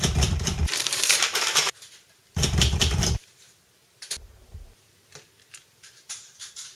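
Manual portable typewriter being typed on: a fast, dense run of key strikes for about two seconds, a second short burst, then scattered lighter single clicks.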